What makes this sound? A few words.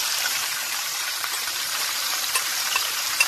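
frying food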